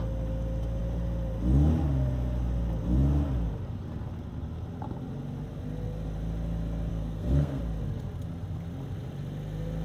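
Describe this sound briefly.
Motor running with a steady hum whose pitch drifts slowly up and down.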